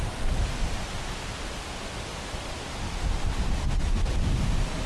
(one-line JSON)
{"title": "Kampenhout, Belgique - Un chemin campagnard aligné sur un aéroport", "date": "2015-09-29 13:31:00", "description": "Balayée par le vent, la Schoonstraat (Kampenhout) s'accorde parfois sur le son d'un avion\nMatériels utilisés : Zoom H6 + Micro Omni\nTemps : Clair, ensoleillé", "latitude": "50.93", "longitude": "4.61", "altitude": "14", "timezone": "Europe/Brussels"}